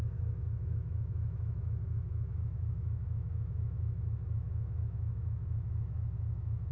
ferry, machine sound on deck
recorded on night ferry trelleborg - travemuende, august 10 to 11, 2008.
Trelleborg, Sweden